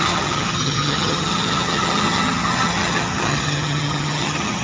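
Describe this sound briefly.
Heavy diesel engine noise from a hydraulic excavator and a light truck stuck in mud, running steadily with a constant whine.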